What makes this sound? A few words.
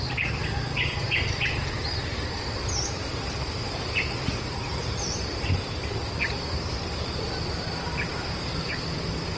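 insects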